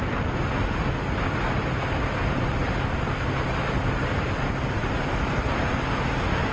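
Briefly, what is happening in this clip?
Yamaha Fazer motorcycle cruising at a steady speed: its engine runs at an even pitch under heavy wind rushing over the microphone.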